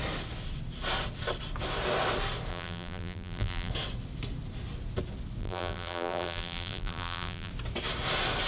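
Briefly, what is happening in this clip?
Kinetic sand being squished, torn apart and kneaded by hand: a soft, crumbly rubbing and tearing rustle in uneven swells.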